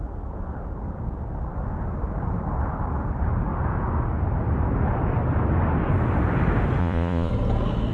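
A low rumbling noise that swells slowly and fades out near the end, with a few faint high tones over it in the last seconds.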